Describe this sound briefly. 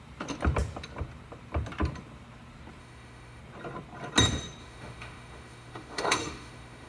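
Irregular metal clanks and clicks as the bull gear assembly is set into a carpet-jawed bench vise and clamped.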